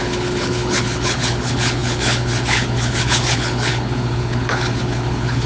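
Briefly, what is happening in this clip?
A kitchen knife sawing through raw meat on a cutting board.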